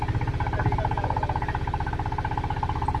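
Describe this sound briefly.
A boat's engine running steadily while the boat is under way, with a fast, even beat.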